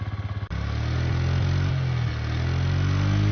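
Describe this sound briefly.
Honda Eterno scooter engine idling.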